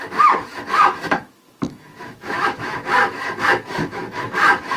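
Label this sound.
hand saw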